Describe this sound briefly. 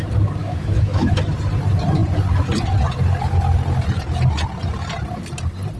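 Jeep engine running steadily under load, heard from inside the cab, with scattered knocks and rattles as the jeep bumps over a rocky, unpaved road.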